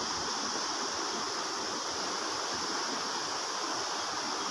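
Flooded river in spate, brown floodwater rushing and churning fast past a concrete riprap wall. A steady, unbroken rushing-water sound.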